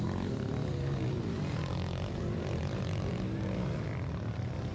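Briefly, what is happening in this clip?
Motocross dirt bike engines revving and droning as bikes ride the course, their pitch rising and falling as they pass, over a constant low rumble.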